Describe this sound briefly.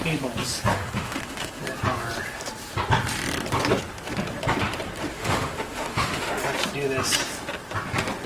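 Hand work on a classic Alfa Romeo's dashboard: irregular clicks, taps and knocks of screws, tools and trim as the dash is unscrewed and loosened.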